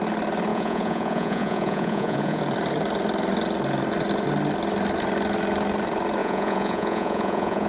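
G.F. Mars high-speed model steam engine running fast and steadily, on steam at about 25 PSI from a Pendle boiler; an engine rated to about 4,000 rpm.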